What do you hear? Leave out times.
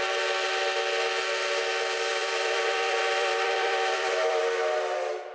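JNR Class D51 steam locomotive (D51 200) sounding its steam whistle for departure.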